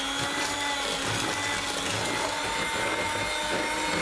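Electric hand mixer running at a steady speed with a steady whine, its twin wire beaters whisking an egg into creamed margarine and sugar for cake batter.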